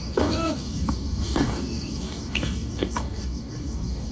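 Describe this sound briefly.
Tennis ball struck by racket.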